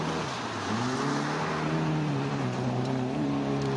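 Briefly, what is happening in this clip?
Rally car engine running hard.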